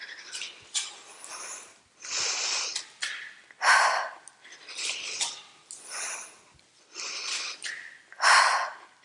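A woman breathing hard under exertion. Forceful exhalations come about every four to five seconds, with quieter breaths in between.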